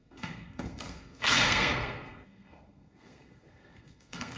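A coil of red PEX-A pipe handled and set down on a plywood subfloor: a few light knocks, then one loud thump about one and a half seconds in, followed by rustling near the end.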